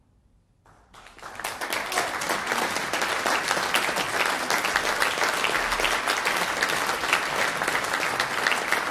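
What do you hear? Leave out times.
Audience applause.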